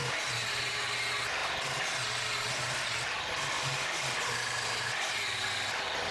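Handheld angle grinder grinding steel, a steady loud rush of disc on metal. Its whine shifts up and down in pitch as the disc is pressed into and eased off the work.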